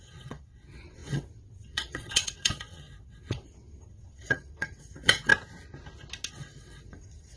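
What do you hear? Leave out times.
Irregular hammer blows and metallic clanks, some ringing briefly, as a stuck piston and connecting rod are knocked out of a Briggs & Stratton engine's cylinder.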